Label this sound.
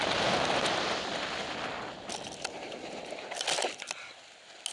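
parachute landing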